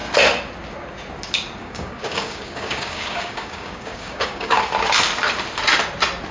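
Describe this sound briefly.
Cardboard box being opened by hand.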